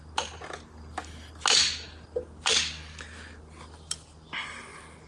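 Steel knife blade being banged down into a piece of pine wood resting on the ground: four sharp knocks about a second apart, with a few lighter taps between.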